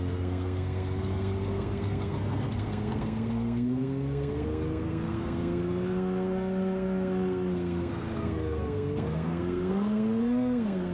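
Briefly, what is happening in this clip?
Baja trophy truck's engine heard from inside the cab while the truck laps a dirt track, its pitch climbing and falling over and over with the throttle, with a few short dips where it backs off.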